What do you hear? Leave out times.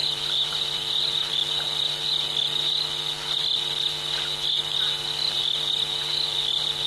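A steady chorus of night insects, a dense high-pitched trilling that pulses rapidly without a break, over a faint steady low hum.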